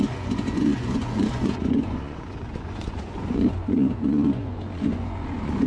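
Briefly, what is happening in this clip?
Enduro dirt bike engine revving up and down over and over as the throttle is opened and shut, heard from on the bike.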